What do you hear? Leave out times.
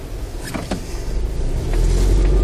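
Car engine and road rumble heard from inside the cabin.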